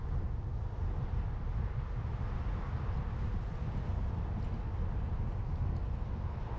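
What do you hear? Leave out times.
Steady wind rumble on a bicycle-mounted camera's microphone while riding, with tyres hissing on a wet road.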